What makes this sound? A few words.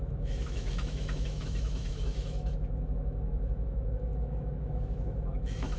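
boat engine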